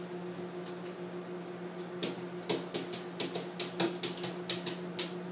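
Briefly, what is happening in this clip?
A cat pawing at a window pane, its paw and claws tapping the glass.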